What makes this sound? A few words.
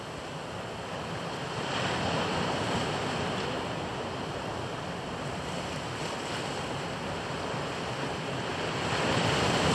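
ocean waves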